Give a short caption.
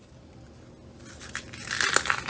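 Crunchy Cheetos crushed by hand over a tray of food, crackling and crunching in two spells with a short pause between, over a faint steady hum.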